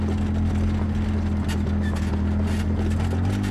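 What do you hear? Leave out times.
Polaris RZR side-by-side UTV engine running under way, its note rising and falling with the throttle several times.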